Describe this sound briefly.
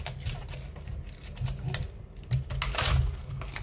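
Plastic clingfilm crinkling and crackling in irregular clicks as hands pull and tear it off a tray of raw chicken.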